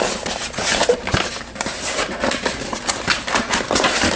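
Cardboard box of a reed diffuser being handled and opened: soft rustling with many small, irregular clicks and taps.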